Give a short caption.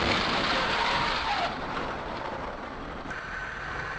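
Dashcam audio.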